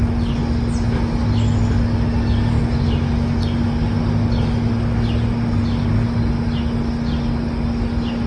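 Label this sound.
bird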